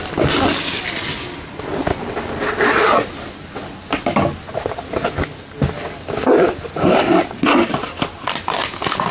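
Plastic shrink wrap crinkling and crumpling in the hands, followed by scrapes and sharp knocks of a cardboard trading-card box being handled and opened, the loudest knock about six and a half seconds in.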